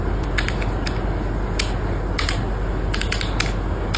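Desk calculator keys being tapped with a pen tip: about a dozen light, irregular clicks as a sum is entered.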